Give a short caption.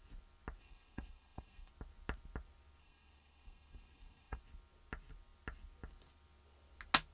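Soft scattered taps and scrapes of an oil pastel stick and fingertips working on a painted MDF board, over a low steady hum.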